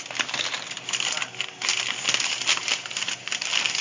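Brown paper bag and plastic bags of powdered laundry detergent crinkling and rustling as they are handled and packed into the paper bag: a dense run of crackles.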